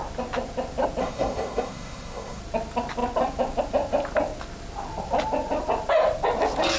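Chickens clucking in a quick run of short notes, with one louder cluck about six seconds in, followed by a brief rustle and a click.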